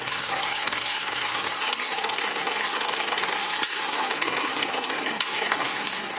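10-inch table saw with an 84-tooth Freud Diablo non-ferrous blade cutting through a 40x80 mm aluminum extrusion: a loud, steady cutting noise with a few sharp ticks, starting to ease off at the very end.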